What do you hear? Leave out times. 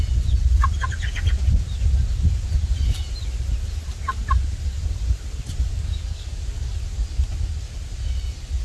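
Young meat chickens peeping and chirping in many short, scattered calls over a low rumble.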